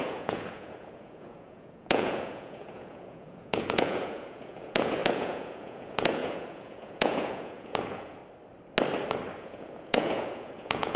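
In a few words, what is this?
firework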